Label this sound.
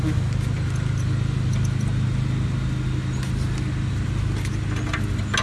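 metal parts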